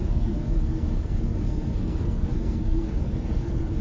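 Car cabin noise while driving at motorway speed on a wet road: a steady low rumble of tyres and engine with a faint steady hum.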